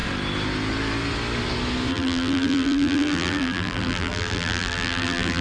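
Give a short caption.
Bajaj Pulsar NS200's single-cylinder engine running under way in traffic, with wind rushing over the helmet microphone.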